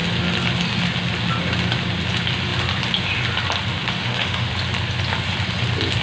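Sliced onion and minced garlic sizzling in hot oil in a nonstick pan as they are stirred with a spatula: a steady hiss with scattered small crackles.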